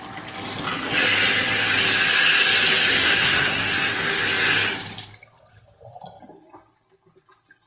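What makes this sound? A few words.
tap water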